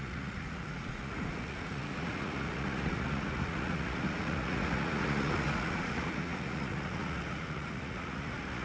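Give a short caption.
Yamaha WaveRunner personal watercraft running at speed, its engine humming steadily over rushing water from the hull and wake.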